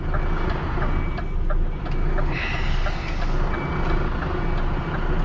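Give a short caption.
Heavy recovery truck's diesel engine running as it reverses slowly, with a reversing alarm giving short, regular beeps.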